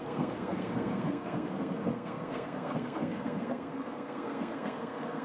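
Stationary electric train humming at a platform, its onboard equipment giving a steady hum with a few faint ticks over it.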